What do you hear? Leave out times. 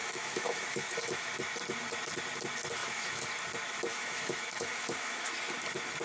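Small metal and plastic hand tools scraping and clicking against an iPhone 8 Plus's cracked glass back, with many irregular sharp ticks over a steady hum.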